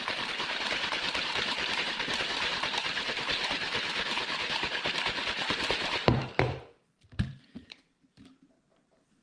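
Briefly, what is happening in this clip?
A plastic shaker cup with a metal mixing whisk inside, mixing pre-workout powder into water.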